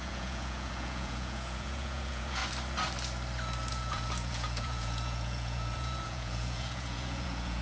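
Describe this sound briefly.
Bobcat S185 skid-steer loader's diesel engine working under load as it pushes brush and small trees.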